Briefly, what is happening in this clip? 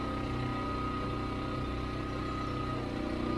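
Wolfe Ridge Pro 28C hydraulic log splitter's gas engine running steadily while firewood is split.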